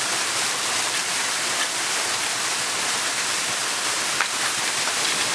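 Steady rush of falling water from a waterfall. Near the end comes one sharp hand clap of a Shinto prayer.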